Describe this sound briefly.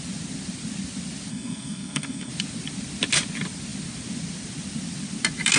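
A plastic CD jewel case and its paper booklet being handled.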